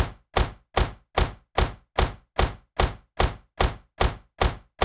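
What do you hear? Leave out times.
A car door shutting.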